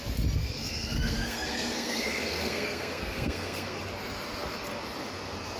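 A motor whine rising steadily in pitch for about two seconds, several tones climbing together, over a steady low rumble. Low thumps come near the start.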